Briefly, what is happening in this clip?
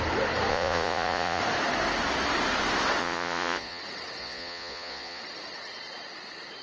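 Surf washing up on a sandy beach, with a steady high drone of night insects like crickets.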